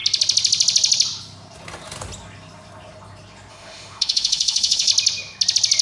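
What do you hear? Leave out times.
Brown prinia (ciblek gunung) singing its machine-gun 'ngebren' trill.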